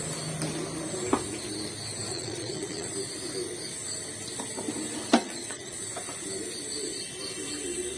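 A few short sharp clinks of small drinking glasses being handled and set down on a stone floor, the loudest about five seconds in, over a steady low background hum.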